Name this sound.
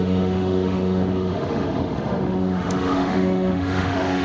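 ship horn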